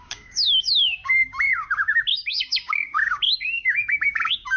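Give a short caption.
White-rumped shama singing in bursts of varied, fast whistled phrases with short pauses between them, mixed with sharp clicking calls.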